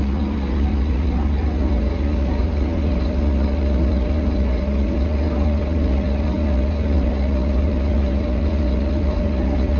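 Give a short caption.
Scania K230UB bus's DC9 five-cylinder diesel idling steadily, heard from inside the passenger cabin as a continuous low rumble.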